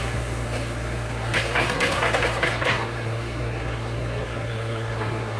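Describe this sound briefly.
Mini loader's engine running steadily while it works.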